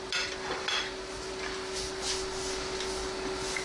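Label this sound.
fork on plate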